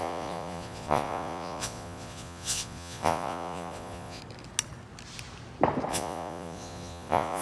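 Butane utility lighter's piezo igniter clicking about nine times at uneven intervals, some clicks followed by a brief hiss, as it is held to a firework's fuse that has not yet lit.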